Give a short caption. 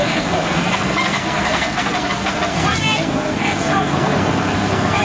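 An off-road 4x4 competition truck's engine revving again and again, each burst rising and falling in pitch, as the truck works in a steep muddy gully. About eight surges come in all.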